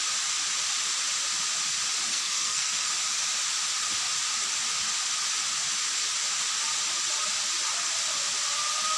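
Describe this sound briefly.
Steady rush of the waterfall, an even hiss-like roar that never changes.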